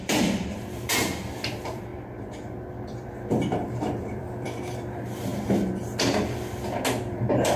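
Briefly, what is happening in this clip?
Metal louvered reflector cover of an elevator ceiling light being handled and fitted back into place.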